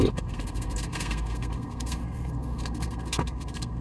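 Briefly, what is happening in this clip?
A few short, sharp clicks over a faint low hum.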